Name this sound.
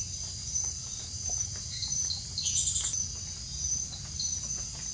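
frog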